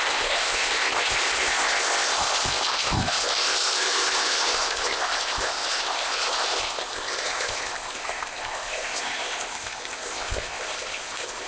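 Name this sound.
boat hull water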